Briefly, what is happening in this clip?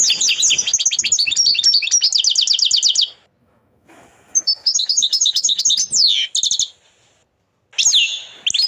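Agate canary singing in high-pitched phrases of rapid trills and rolls, broken by short pauses.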